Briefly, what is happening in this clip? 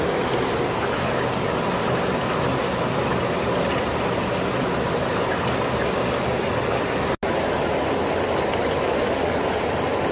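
Steady rush of water running over the rocks of a shallow stream.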